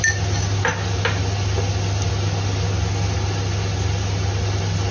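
Steady low hum, with a ringing metal clink and two sharp clicks of a metal utensil in the first second and a half.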